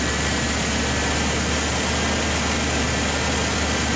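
1989 Chevy pickup's engine, converted to a carburetor and HEI distributor, idling steadily.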